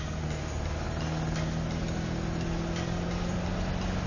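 Ford 7.3 IDI diesel V8 in a 1986 F250 running steadily under way, heard from inside the cab. A thin high whine climbs slowly over the engine drone.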